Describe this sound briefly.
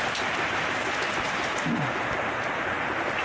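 Heavy rain pouring down onto a paved patio: a steady, dense hiss of falling water.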